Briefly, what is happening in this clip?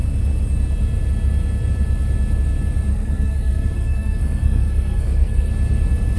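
Steady aircraft cabin noise: a deep, even engine and airflow rumble with faint high-pitched steady whines over it, heard from inside the cabin.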